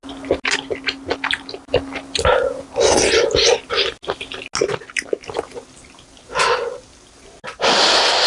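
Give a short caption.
Close-miked eating of spicy soft-tofu jjolmyeon noodle soup: wet chewing throughout.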